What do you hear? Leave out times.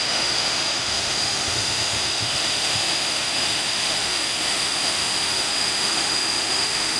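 Waterfall's steady rush of falling water, with a thin, steady high-pitched whine over it.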